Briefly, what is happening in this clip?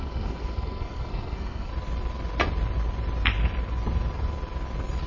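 Snooker balls clicking: a sharp click as the cue strikes the cue ball.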